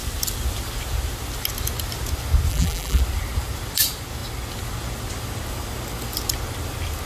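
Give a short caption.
Tools of a Victorinox Deluxe Tinker Swiss Army knife being snapped open and shut against their backsprings.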